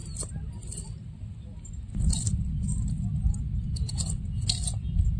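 A blade scraping a shol (snakehead) fish, in several short rasping strokes at irregular intervals, over a steady low rumble.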